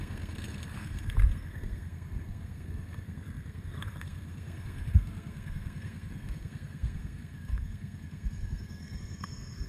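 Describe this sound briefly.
ATV engine running.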